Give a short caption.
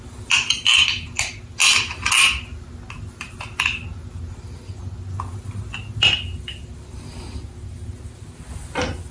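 Small metal and plastic chainsaw parts clicking and clinking against each other and a metal workbench as they are handled and fitted by hand.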